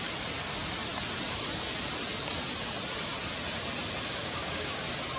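Steady rushing background noise with no distinct source, an even hiss across the range, with one faint click about two seconds in.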